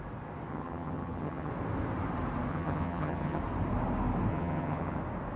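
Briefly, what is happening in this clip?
A passing vehicle.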